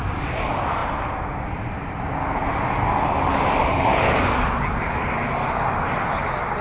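Passing traffic on a highway, its tyre and engine noise swelling as a car goes by close about three and a half seconds in, then fading. A steady low rumble lies underneath.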